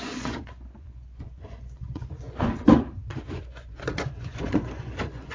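A cardboard collection box and its clear plastic blister tray being handled and pulled apart: a brief rustling slide at the start, then scattered clicks, taps and crinkles of stiff plastic.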